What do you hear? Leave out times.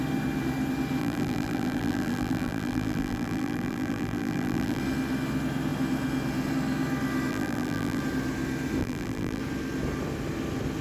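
Compact loader tractor's engine running steadily under load, dragging a 25-foot black spruce log over snow, heard loud from the driver's seat.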